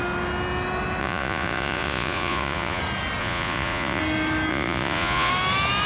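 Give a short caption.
Small electric RC flying wing's brushless motor (2204 2200kv) and 6x3 propeller whining in flight.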